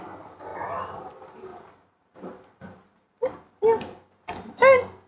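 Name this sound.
dog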